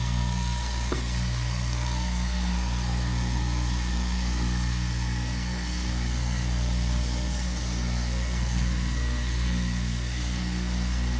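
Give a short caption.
Electric straight-knife cloth cutting machine running steadily, its upright reciprocating blade cutting through a stack of fabric layers. A few short clicks come through the motor hum.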